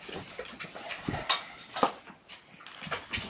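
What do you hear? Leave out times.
Young kitten mewing in short repeated cries, mixed with rustling and light clatter.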